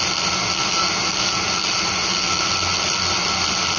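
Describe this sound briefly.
High-speed straight die grinder with a single-cut burr grinding metal out of a cylinder-head port bowl, a steady high-pitched whine that runs without a break. The cut is roughing out the port to correct core shift.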